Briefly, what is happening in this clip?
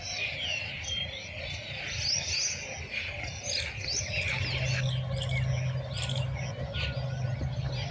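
Several small birds chirping and tweeting.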